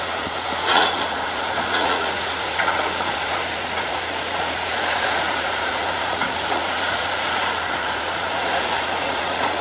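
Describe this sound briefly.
Large Doosan hydraulic excavator working: steady engine and hydraulic noise, with a few sharp metallic knocks scattered through.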